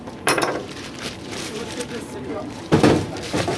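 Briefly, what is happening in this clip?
Kitchen clatter of utensils and dishes.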